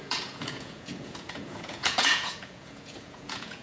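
Wire retaining clip and plastic fuel tank baffle clicking and rattling as they are handled, with a sharp click shortly after the start and a louder cluster of clicks about two seconds in.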